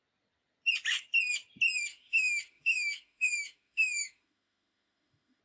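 Recorded Canada jay calls played back from the Merlin Bird ID app on a phone: a run of about eight short, high whistled notes, about two a second, each dropping slightly in pitch. They start about a second in and stop a little past the middle.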